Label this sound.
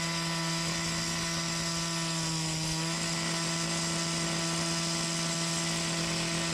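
disc cutter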